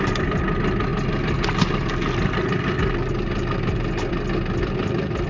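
Jon boat's outboard motor running steadily at low trolling speed.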